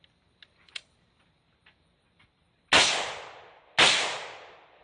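Two gunshots about a second apart, each a sharp crack that trails off over roughly a second of echo, after a few faint ticks.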